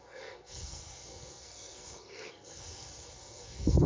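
Soft breathing close to the microphone, a few faint puffs, then one short loud breath just before the end.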